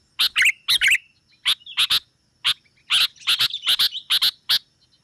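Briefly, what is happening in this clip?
Sooty-headed bulbuls (kutilang) chattering in rapid runs of short, harsh notes, burst after burst with brief silences between. These are the agitated, quarrelsome calls used as a lure (pikat) to draw in rival bulbuls. A faint steady high tone runs underneath.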